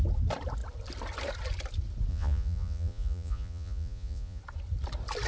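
Water splashing and trickling in a drum as fertilizer is put in to dissolve for drip irrigation. The splashes come in short bouts, the longest near the end, over a low rumble.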